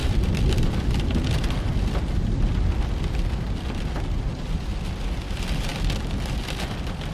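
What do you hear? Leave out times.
Steady rain falling during a thunderstorm.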